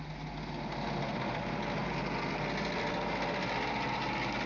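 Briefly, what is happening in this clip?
A motor vehicle going by.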